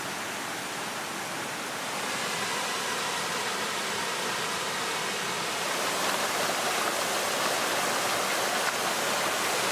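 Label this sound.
rushing noise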